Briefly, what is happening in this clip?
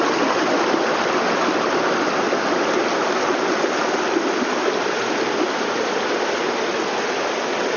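Steady rush of river water running over stones, its tone shifting abruptly a few times.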